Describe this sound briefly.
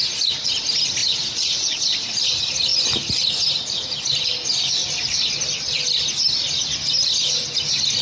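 Many small birds chirping at once in a dense, steady chorus.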